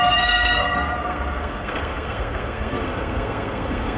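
Horn of a Siemens EuroSprinter (BR189) electric freight locomotive sounding a held chord that fades out about a second in, followed by the steady low rumble of the approaching freight train.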